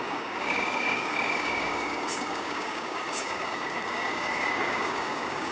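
Tatra 815 8x8 trial truck's diesel engine running under load as its big wheels churn slowly through loose sand, with a faint high whine. Three short hisses come through it.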